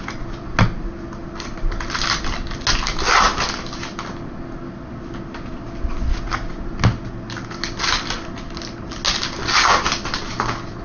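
Trading cards being flipped through by hand: irregular swishes of cards sliding across one another, with a few sharp taps, loudest about two to three seconds in and again near the end.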